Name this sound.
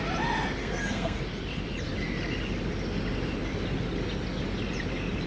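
rooster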